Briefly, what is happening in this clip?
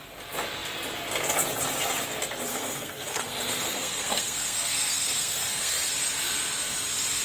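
Red strawberry-flavoured soda poured from a plastic bottle into a large jar.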